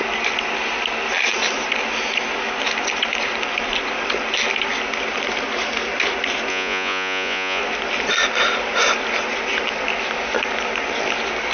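Newborn French bulldog puppies suckling at their mother: irregular small wet clicks and smacks over a steady hiss, with a sharper knock a little past two-thirds of the way through.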